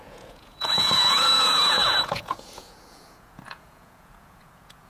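DeWalt cordless drill driving a pocket-hole screw into a plywood frame joint in one run of about a second and a half, with a steady high whine, followed by a couple of sharp clicks.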